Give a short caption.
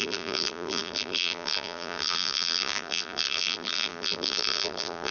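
Ratchet wrench clicking in quick runs on a half-inch bolt, loosening the factory-mounted bolt on a steel mower deck.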